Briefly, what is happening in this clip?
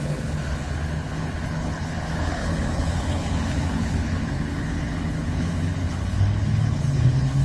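A line of Ford cars, Focus STs among them, driving out of a roundabout one after another: engines running steadily, with four cars revving up in rising sweeps as they accelerate away.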